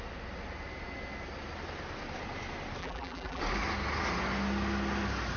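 MAN 19.464 truck's six-cylinder diesel engine idling steadily, heard from inside the cab. About three and a half seconds in there is a thump, then a louder, fuller rush of engine noise as the cab door opens, easing off again about two seconds later.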